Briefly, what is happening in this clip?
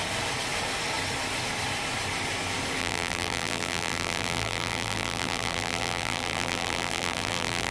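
Band sawmill running steadily, its blade cutting lengthwise through an acacia log with a continuous hissing whine over the motor's hum.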